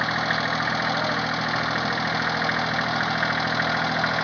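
VST Shakti MT 224 compact tractor's diesel engine running steadily while working a boom sprayer.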